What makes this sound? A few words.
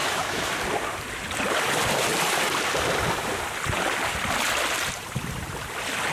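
waves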